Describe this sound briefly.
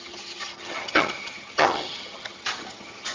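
Handling noise: several sharp knocks and clicks scattered through, with light rustling between them.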